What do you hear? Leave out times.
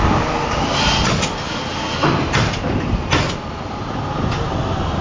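Pneumatic framing nail gun firing into wooden roof trusses.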